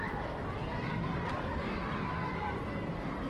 You can hear children playing in a nearby school, birdcall, footsteps, the drone of an aeroplane, and cars.
Recorded on a staircase in the Centre International de Valbonne.
Recorded with a ZOOM H1